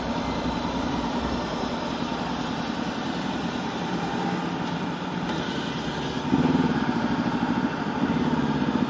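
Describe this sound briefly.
Honda CB500X parallel-twin engine heard from the rider's seat on the move, with wind and road noise.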